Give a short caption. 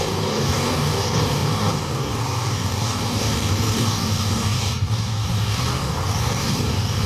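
Several demolition derby cars' engines running at once, loud and continuous, their pitch rising and falling as the drivers rev them.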